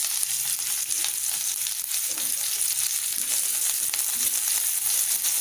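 Shredded cabbage and carrot sizzling in hot oil in a non-stick frying pan, stirred with a wooden spatula that scrapes and clicks against the pan.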